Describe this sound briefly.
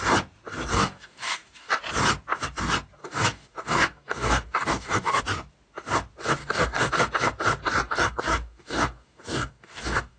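Small violin-maker's finger plane shaving the spruce top of an old violin: quick short strokes, each a dry scraping hiss as the blade lifts a thin curl. The strokes come in runs with short pauses between them.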